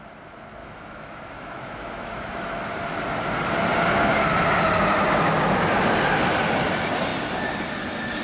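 A light-engine move of three coupled electric locomotives, led by a Siemens Vectron, passing by on the rails. The rolling noise, with a steady whining tone in it, swells to its loudest about halfway through and then fades as they go by.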